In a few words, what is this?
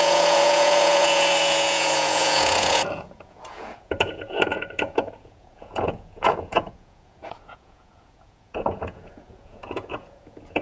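angle grinder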